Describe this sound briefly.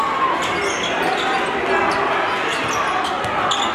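A basketball bouncing on a hardwood gym floor, a few separate thuds, over the steady chatter and shouting of a crowd, echoing in a large gym.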